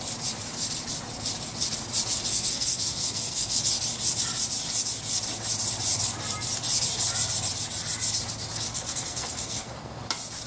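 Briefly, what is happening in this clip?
A sanding block rubbed quickly back and forth along the carbon-steel blade of a 1950s Sabatier chef's knife, scouring the rust and tarnish off the old steel.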